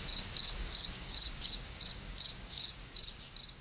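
A cricket chirping steadily, about three short chirps a second, over a low background rumble, gradually fading out.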